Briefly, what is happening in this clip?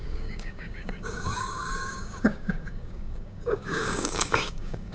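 A woman making a drawn-out wheezy, whining vocal noise as she takes a strawberry.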